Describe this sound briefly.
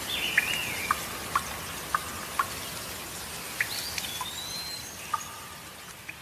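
Steady rain falling.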